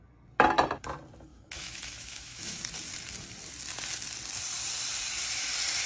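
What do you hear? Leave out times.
Food frying in a pan.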